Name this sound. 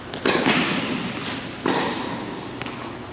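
tennis ball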